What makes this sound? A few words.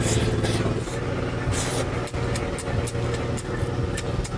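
eating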